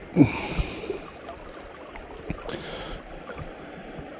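River water lapping and trickling close to the microphone, with a short rushing sound about half a second in and a fainter one near the middle.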